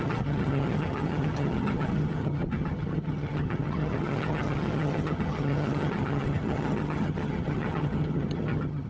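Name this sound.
wind noise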